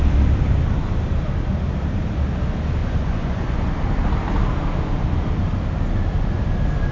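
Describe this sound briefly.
City street traffic noise: a steady rumble of vehicles.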